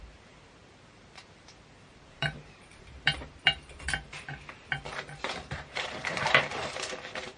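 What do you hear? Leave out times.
Fly-tying tools and materials handled at the tying bench.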